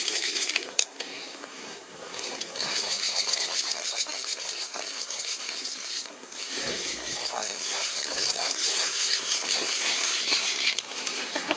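Outdoor riverside ambience: a steady high insect buzz, with scattered rustling and small ticks close by. The buzz drops out briefly about halfway through and again near the end.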